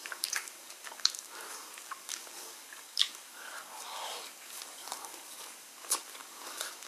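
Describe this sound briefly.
A person chewing and biting chicken and flatbread close to the microphone.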